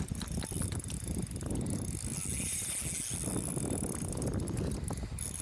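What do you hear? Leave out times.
Spinning reel being cranked under load, its gears and pawl clicking rapidly as a hooked Spanish mackerel is reeled in on a hard-bent rod.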